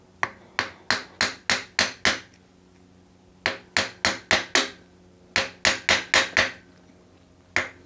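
A small hammer tapping the end of a pick to drive it in and free a part wedged in a Porsche 356 transaxle: four runs of quick sharp taps, about three a second, with short pauses between runs.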